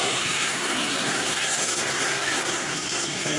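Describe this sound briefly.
Electric 1/10-scale RC racing buggies on a clay track, their motors whining high and rising and falling in pitch as they accelerate and brake through the corners.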